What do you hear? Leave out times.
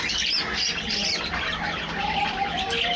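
A flock of budgerigars chattering continuously.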